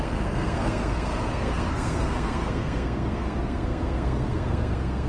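Steady low rumble of wind on a handlebar-mounted camera's microphone as the bike rolls along, mixed with traffic noise from a busy road; a brief hiss about two seconds in.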